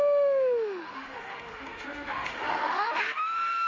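Theatre audience reacting to a magic trick: a long drawn-out vocal "ooh" that rises, holds and falls away in the first second, crowd chatter, then a high shout that swoops up and holds near the end.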